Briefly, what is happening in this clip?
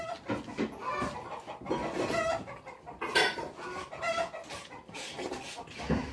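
Short clucking calls from chickens, with steel plates, bowls and utensils clinking and knocking now and then.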